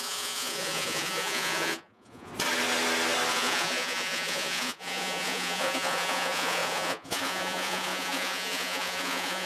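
Pneumatic needle scaler hammering rust off the steel of a car's rear wheel well: a steady buzzing chatter. It cuts out for about half a second some two seconds in, and for an instant twice more later.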